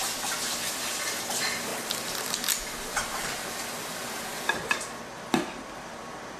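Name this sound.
griddle sizzle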